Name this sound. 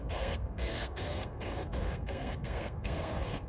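spray can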